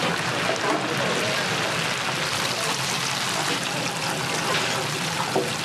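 Hot oil in a commercial deep fryer sizzling and crackling steadily around frying tempura batter.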